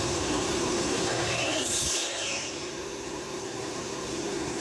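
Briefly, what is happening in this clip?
Shop vacuum running steadily on the dust port of a Ryobi miter saw.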